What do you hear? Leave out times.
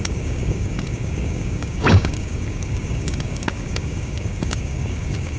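Campfire crackling, with a steady low rumble and sharp pops scattered irregularly, over a constant high drone of chirping crickets.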